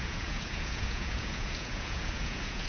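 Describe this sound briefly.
Steady rain falling on garden shrubs and a gravel drive: an even, dense patter of drops.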